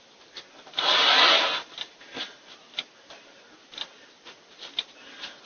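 Rotary cutter drawn through a layer of fiber fill on a cutting mat: one hissing pass lasting about a second, starting about half a second in. Scattered light clicks and taps come from the cutter and ruler being handled.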